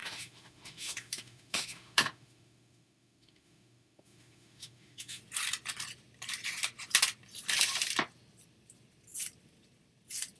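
Craft materials being handled off to the side of the work surface: short, irregular rustles, scrapes and clicks. They come in two busy spells, one at the start and one from about four and a half to seven and a half seconds in, followed by a few single clicks.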